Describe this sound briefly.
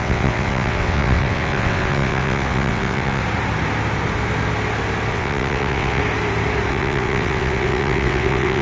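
Flatbed tow truck's engine running steadily while its bed is tilted for loading, with a steady whine from the hydraulic loading gear.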